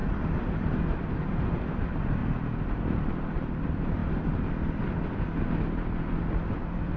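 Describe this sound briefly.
Steady wind rushing over the microphone, with the low, even hum of a motor scooter's engine cruising at a constant speed.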